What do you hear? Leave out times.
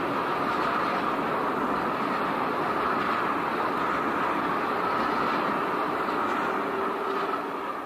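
Steam-hauled train passing close by.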